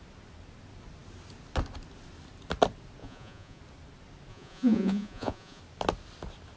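A few scattered light clicks and taps in a quiet room, with a short hummed voice sound about four and a half seconds in.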